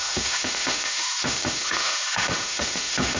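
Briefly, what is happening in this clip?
Clam meat frying in oil in a non-stick pan, sizzling steadily, while a wooden spatula scrapes and taps against the pan as it is stirred.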